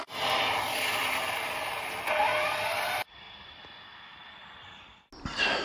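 Dual-motor Arrma speed-run RC car under power: a steady electric whine and rush with a high thin whine above it, which rises about two seconds in. It cuts off abruptly about three seconds in, leaving a faint hiss, then a single knock near the end.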